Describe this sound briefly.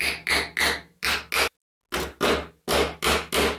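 Small clamp being tightened on a cleaver's freshly glued wooden handle scales.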